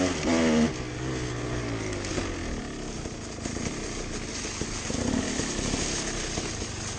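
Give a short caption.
Dirt bike engine revving in repeated bursts of throttle, rising in pitch and dropping back between them, as the bike is ridden off-road.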